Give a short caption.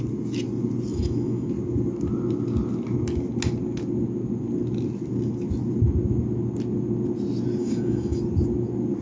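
Lego bricks being handled and pressed together.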